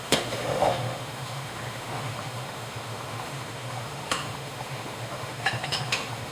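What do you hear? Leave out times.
A pot of chicken curry simmering with a steady bubbling sizzle while a slotted metal spatula stirs it. The spatula clinks sharply against the metal pot a few times.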